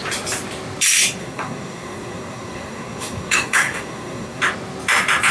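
Scattered sharp metallic clicks and clatters of fittings and hardware being handled at the base of a dilution refrigerator. The loudest is a short clatter about half a second in, with a quick cluster of clicks near the end, over a faint steady hum.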